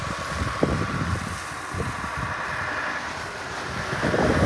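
Wind buffeting the microphone in gusts, over the running of a Scania R520 truck's V8 diesel engine as the truck drives closer.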